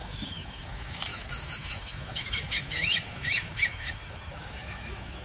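Insects buzzing in a steady, high-pitched chorus, with a pulsing trill above it. Several short bird chirps come in about one and a half to three and a half seconds in.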